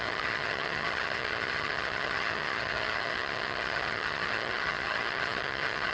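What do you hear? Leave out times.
Radio static: a steady hiss with faint whistling tones drifting in and out.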